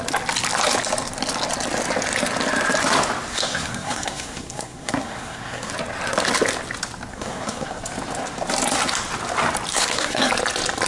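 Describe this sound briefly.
Hot sulfur mixture being scooped with a plastic ladle and poured back over the inside wall of a plastic tub: irregular splashing and trickling with occasional knocks of the ladle against the tub. The liquid washes stuck sulfur down off the tub wall so that it melts.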